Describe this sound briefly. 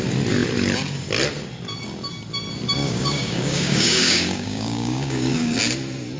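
Motocross bike engines revving hard as the bikes pass, the pitch repeatedly rising and falling with the throttle.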